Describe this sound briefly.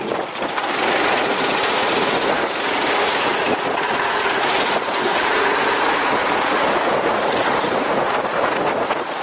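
Go-kart engine running hard, its pitch rising and falling with speed, under a loud, steady rush of noise.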